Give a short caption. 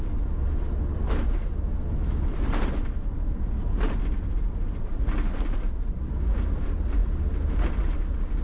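Car road noise heard from inside the cabin: a steady low engine and tyre drone at highway speed.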